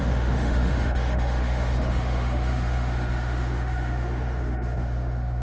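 John Deere F1145 front mower's diesel engine running loud and steady.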